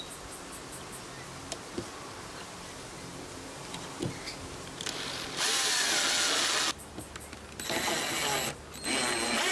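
Cordless drill driving a screw through a metal drawer slide into plywood: one steady run of a little over a second starting about halfway through, after a few small clicks. Near the end come knocks of the tools being handled and short bursts of a driver starting on the next screw.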